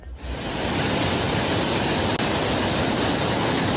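Water pouring over a wide fountain ledge into a pool: a steady rushing hiss that swells in over the first second and then holds level.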